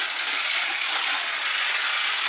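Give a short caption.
Slot cars racing round a plastic track.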